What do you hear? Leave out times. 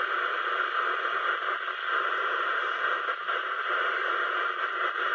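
Steady hiss of static from an Audioline CB radio's speaker, with no station transmitting.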